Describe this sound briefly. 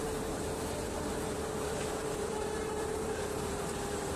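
Steady machinery hum of a steel rod mill's furnace shop.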